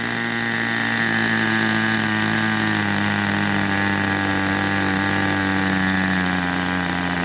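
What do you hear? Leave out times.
Irvine 40 Mk III two-stroke glow engine running at full speed with its propeller spinning.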